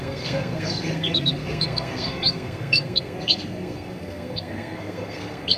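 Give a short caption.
Baby chicks peeping: short high cheeps, singly and in quick little runs, over a low steady background hum.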